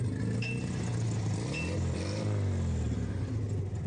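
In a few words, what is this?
car engine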